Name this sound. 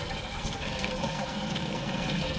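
water tap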